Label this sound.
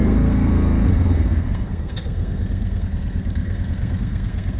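ATV engine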